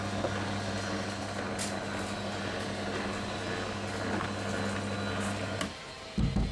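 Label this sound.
dough sheeter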